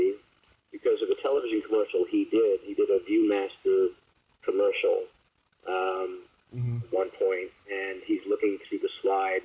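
Speech: a man talking steadily in an interview, with short pauses and a brief low thump about six and a half seconds in.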